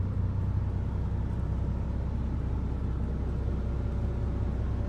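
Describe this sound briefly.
Hino bus diesel engine idling steadily in neutral, heard from inside the passenger cabin.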